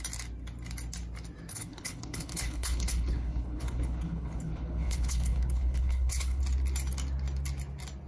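Scattered light clicks, taps and rattles of a motorcycle case saver and its bolts being handled and fitted over the front sprocket, over a low steady hum that swells in the middle and fades near the end.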